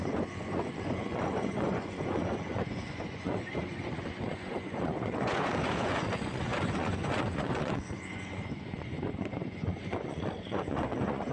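Auto-rickshaw and motorcycle engines running at speed, heavily buffeted by wind on the microphone, with a louder surge about five seconds in.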